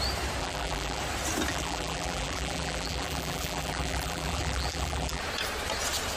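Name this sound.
bamboo sticks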